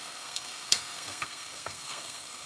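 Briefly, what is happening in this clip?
Chicken drumsticks and daikon radish sizzling in a stainless steel pot as they brown.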